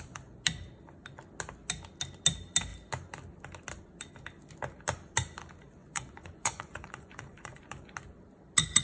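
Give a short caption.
Wooden chopsticks whisking batter in a glass bowl, clicking irregularly against the glass.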